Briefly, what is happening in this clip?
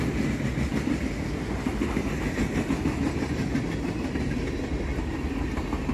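Freight cars of a CSX freight train rolling past close by: steel wheels running on the rails, loud and steady throughout.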